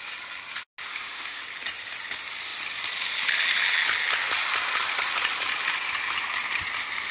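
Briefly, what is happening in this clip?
Battery-powered Plarail Advance E235-series toy train running on plastic track: a steady whir of its small motor and gears with fast clicking of the wheels over the track.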